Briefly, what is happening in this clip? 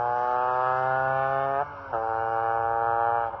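Two-stroke Vespa scooter engine with a 144 cc Quattrini cylinder kit, accelerating hard.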